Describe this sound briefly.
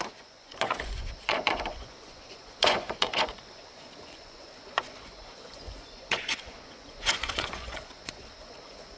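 Irregular knocks and chops of a tool striking wood, in scattered clusters of sharp strikes, over a steady high-pitched whine.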